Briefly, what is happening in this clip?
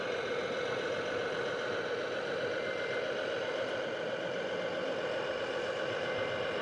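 Simulated diesel truck engine running steadily from a radio-controlled Mercedes tipper truck's sound module, an even engine drone with no revving.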